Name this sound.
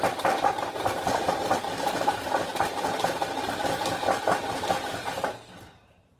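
drill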